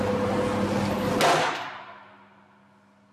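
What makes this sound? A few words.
pump impact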